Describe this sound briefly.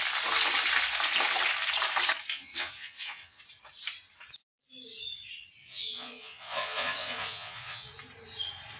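Batter-coated fish fingers deep-frying in hot oil, sizzling and crackling steadily.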